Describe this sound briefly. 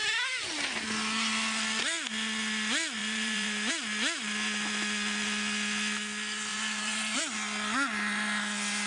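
Traxxas T-Maxx 2.5 RC truck's small nitro two-stroke glow engine revving up and down over and over in quick sweeps.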